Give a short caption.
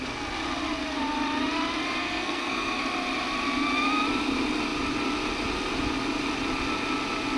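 Electric drive motor and gears of an RC4WD Desert Runner 1/10 scale RC truck whining as it drives, the pitch rising and falling with the throttle.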